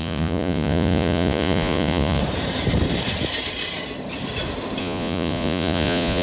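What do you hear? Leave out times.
Long CSX freight train of double-stack container cars and auto racks rolling across a curved trestle. Its wheels squeal in several high, shifting tones over a steady rumble and clatter of the cars.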